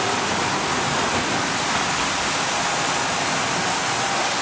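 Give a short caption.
Steady din of sawmill log handling machinery: chain conveyors and a log deck running, an even rushing noise without distinct knocks.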